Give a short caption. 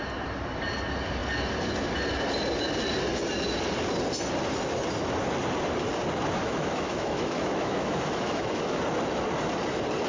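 Amtrak Silver Meteor passenger train passing close by over a railroad bridge.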